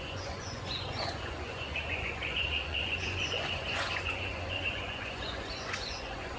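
Insects chirring in a steady high band that swells in the middle, with a few short bird chirps and a couple of sharp clicks.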